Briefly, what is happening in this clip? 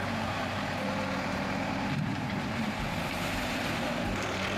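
Wheel loader's engine running steadily as the machine works.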